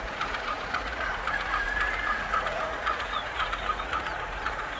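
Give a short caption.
Diesel-electric locomotive running as it moves slowly with its wagons, heard from a distance, with steady rail clatter and ticking from the wheels.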